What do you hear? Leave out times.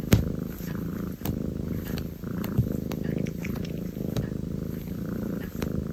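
Black-and-white kitten purring steadily while dozing, a soft low rumble.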